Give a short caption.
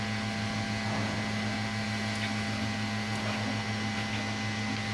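Automatic cartridge tube plugging machine running: a steady low hum under a loud, even hiss.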